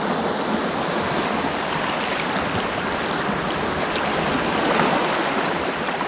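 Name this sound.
waves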